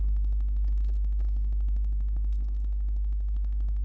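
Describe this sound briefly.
Loud, steady low electrical mains hum, with a fainter steady tone above it and a few faint ticks.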